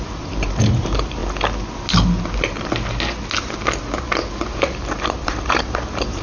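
Close-up chewing of a mouthful of pasta in cream sauce with hearts: a string of irregular small mouth clicks and smacks.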